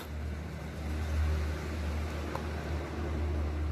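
A steady low rumble, with a sharp click near the start as a plastic bottle cap is screwed on, and a faint tick later.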